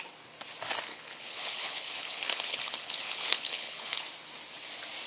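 Clear plastic bag crinkling and rustling as a hand reaches into it, with a couple of sharp clicks about half a second in and the crinkling thickest in the middle before fading near the end.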